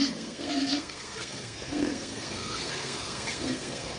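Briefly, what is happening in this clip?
Pigs grunting and squealing.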